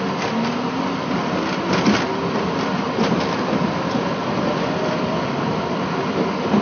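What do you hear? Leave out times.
R62A subway car pulling out of a station.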